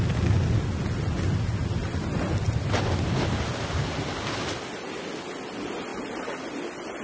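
Intamin log flume boat ploughing through water: loud rushing and splashing of spray around the boat, with wind buffeting the microphone. The heavy low rumble falls away about four and a half seconds in, leaving quieter running water.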